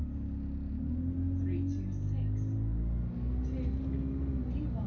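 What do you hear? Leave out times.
Diesel bus engine and gearbox heard from inside the passenger saloon as the bus pulls away and accelerates, a low drone that steps up and down in pitch several times with the gear changes.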